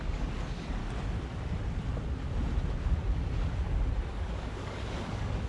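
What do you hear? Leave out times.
Water churned by a Lazzara 75 LSX motor yacht's pod drives as it manoeuvres at low speed, with a steady low rumble underneath and wind buffeting the microphone.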